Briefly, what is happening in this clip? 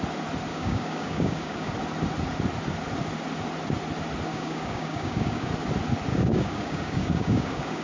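A steady low hum of room noise, with irregular soft low bumps and rubbing as a colour pencil is worked over a drawing book held by hand.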